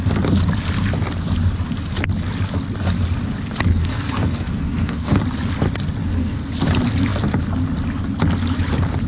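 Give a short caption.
Surfski being paddled: the carbon paddle blades splash into the water on alternate sides in a steady rhythm, over water rushing along the hull. Wind on the microphone adds a constant low rumble.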